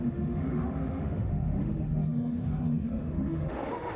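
Off-road vehicle engines revving up and down over and over, with crowd chatter behind. Near the end the sound cuts abruptly to a general hubbub of voices.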